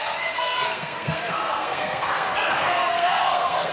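Indistinct voices and murmur in a gymnasium, with a basketball thudding on the hardwood floor about a second in.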